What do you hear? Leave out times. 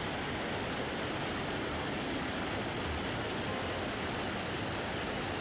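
Kirihara Falls, a wide waterfall about 12 m high, crashing steadily: a loud, unbroken rush of falling water.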